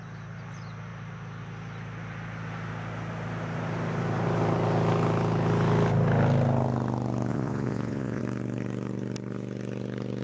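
A motor vehicle's engine running, growing steadily louder for about six seconds, then running at a steady level.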